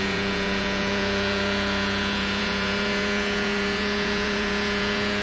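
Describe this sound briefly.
Kitfox's Rotax 582 two-stroke engine and propeller running smoothly under power for takeoff, holding one steady, even pitch. The engine is running well now that its rough running has been fixed with rebuilt Bing 54 carburettors.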